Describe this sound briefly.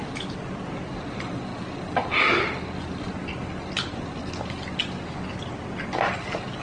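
A person eating instant cup noodles with chopsticks.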